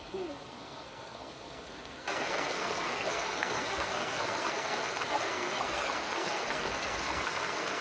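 Shallow creek water running over rocks and pebbles, a steady rushing sound. It is fainter at first, then jumps suddenly louder about two seconds in and stays even.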